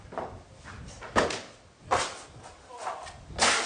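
Trainers scuffing and striking concrete: a few sharp footfalls on a run-up, then a louder impact near the end as a freerunner lands on paving after a drop from a walkway.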